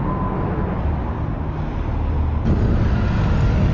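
Double-decker bus running with road noise, a steady low engine hum. The sound turns brighter and hissier about two and a half seconds in.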